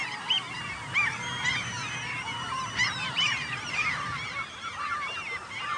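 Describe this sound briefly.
A flock of birds calling, many short rising-and-falling calls overlapping, over a low steady rumble.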